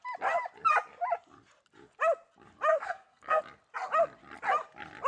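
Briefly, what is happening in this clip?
Hunting dogs barking in a fast, repeated run at a wild boar penned in front of them.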